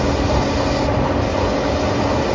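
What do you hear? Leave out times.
Okuma CNC turret lathe spindle running at a steady speed, a continuous hum with a steady tone, while sandpaper is held against the spinning suppressor cap to polish out machine lines.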